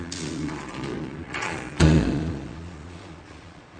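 A door being opened by its vertical handle: a couple of light clicks, then a thud about two seconds in.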